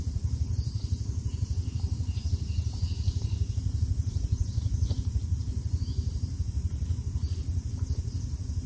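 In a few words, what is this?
net splash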